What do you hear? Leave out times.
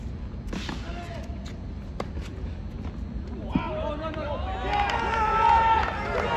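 Tennis rally.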